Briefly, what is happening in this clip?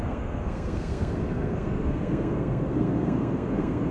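Jet airliner engines heard from the ground.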